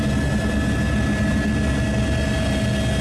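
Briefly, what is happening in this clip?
Helicopter turbine engine and rotor running steadily in flight: a constant low rumble with several steady whining tones above it.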